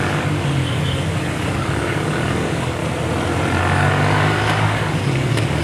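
A motor vehicle engine running with a steady low drone, growing louder about three and a half seconds in as if passing close by.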